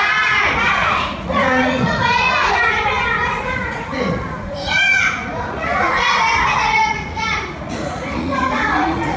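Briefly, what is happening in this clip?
Children's voices in a classroom, several pupils talking and calling out over one another.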